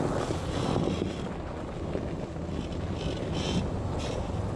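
2006 Toyota Tacoma's rear leaf-spring pack squeaking as the truck drives slowly over a snowy trail, short high squeaks repeating, several in quick succession in the second half, over the steady low rumble of the engine and tyres.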